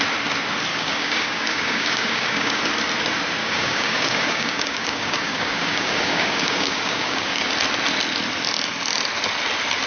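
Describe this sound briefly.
Model train freight cars rolling past close by: a steady hiss of small metal wheels running on the track.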